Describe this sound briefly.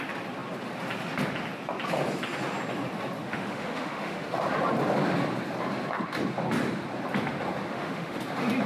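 Bowling alley din: balls rolling down the wooden lanes with a steady rumble, broken by sharp knocks of pins and balls, under people talking.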